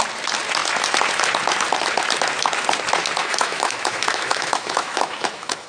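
Audience applauding in a hall, a patter of separate hand claps that thins out and stops at the end.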